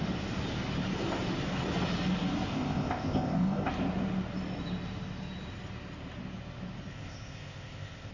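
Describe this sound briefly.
Railway passenger coaches rolling past close by, their wheels squealing on the rails with several held tones.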